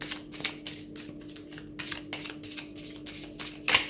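A deck of oracle cards shuffled by hand, cards slipping from one hand onto the other in a string of short, irregular flicks, the sharpest one near the end.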